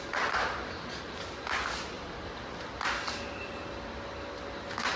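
Six short sharp taps or slaps: a quick pair near the start, single ones at about 1.7 and 3 seconds, and another quick pair near the end.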